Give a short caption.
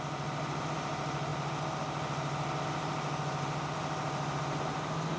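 Bale processor and the tractor engine driving it running steadily at idle, an even mechanical hum.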